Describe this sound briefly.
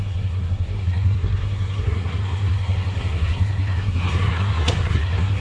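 Diesel locomotive of an approaching express train running at a distance: a steady low engine drone that grows slowly louder.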